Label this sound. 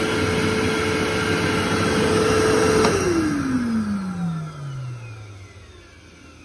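shop vacuum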